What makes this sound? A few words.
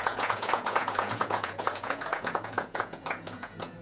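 hand clapping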